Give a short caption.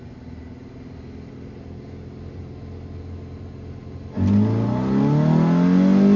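Car engine fed by a Weber 40 IDF twin-choke carburettor, with a straight-through exhaust.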